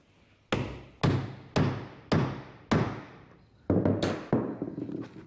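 Hammer blows on a hand eyelet-setting die resting on a table leg, rolling the eyelet's post over onto its washer. There are five strikes about half a second apart, a short pause, then three quicker ones, each ringing briefly.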